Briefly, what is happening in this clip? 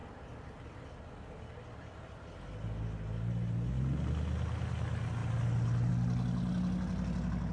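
Classic cars driving off one by one.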